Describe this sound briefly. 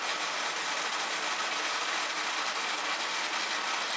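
Homemade friction welder running: a motor-spun metal rod grinding against a clamped rod under pressure, a steady loud rubbing noise as the joint heats to a red glow for the weld.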